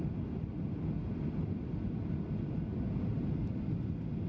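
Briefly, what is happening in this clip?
Cabin noise of a Boeing 737-800 airliner on final approach: a steady, low rush of its CFM56 engines and of air over the extended flaps.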